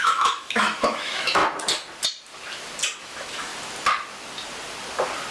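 Tableware clinking during a meal: a handful of separate sharp clicks and clinks, spaced irregularly about a second apart.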